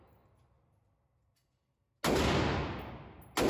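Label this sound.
rifle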